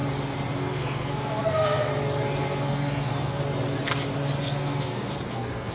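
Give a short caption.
Small animals chirping.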